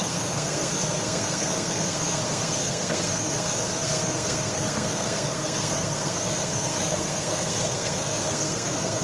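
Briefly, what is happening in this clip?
Diced chicken sizzling in hot oil with garlic and onion while a wooden spatula stirs it, with occasional scrapes and ticks against the pan.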